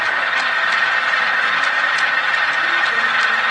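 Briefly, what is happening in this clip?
Model-railroad stock cars rolling past on track: a steady rolling hum of small metal wheels on the rails, with faint scattered ticks.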